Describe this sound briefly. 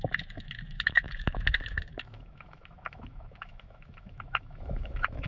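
Underwater sound picked up through a waterproof action-camera housing.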